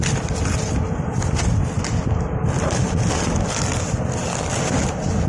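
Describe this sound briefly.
Plastic air-cushion packing and a cardboard box rustling and crinkling while a boxed product is handled and pulled out.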